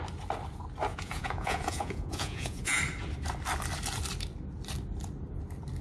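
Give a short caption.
Unboxing a smartphone: the cardboard box lid is lifted off and a plastic-wrapped wall charger is handled, with crinkling plastic among short sharp taps and clicks.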